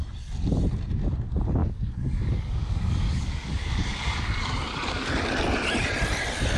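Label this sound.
RC car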